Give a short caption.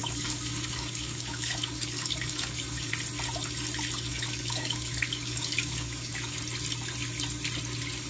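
Steady running water, an even rushing flow with a low steady hum beneath it.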